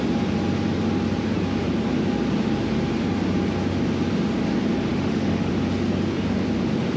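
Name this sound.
boat engine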